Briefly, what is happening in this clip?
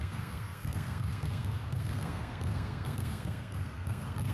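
Basketballs bouncing on a hardwood gym floor as several players dribble and shoot around, dull thuds overlapping one another.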